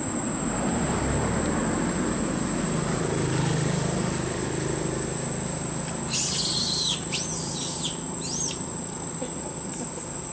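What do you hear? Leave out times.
Steady, high-pitched insect drone of crickets or cicadas in forest undergrowth.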